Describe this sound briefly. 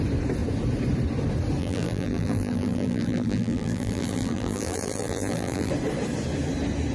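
Double-stack intermodal freight train's well cars rolling past: a steady rumble and clatter of steel wheels on the rails.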